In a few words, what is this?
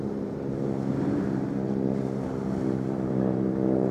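ship engine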